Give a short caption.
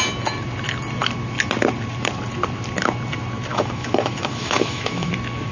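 A puppy crunching dry kibble from a metal bowl: irregular crunches and bites.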